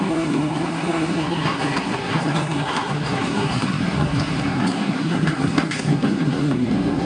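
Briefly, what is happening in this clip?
Vintage double-deck electric tram running along its rails past the listener: a steady motor hum with wheel and rail noise and scattered clicks.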